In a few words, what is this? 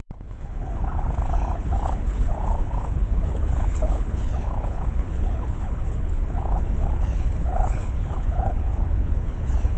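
turkey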